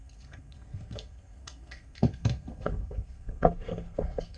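Handling noise: a run of light clicks and knocks as the camera is picked up and moved, denser from about two seconds in, the loudest knock about three and a half seconds in.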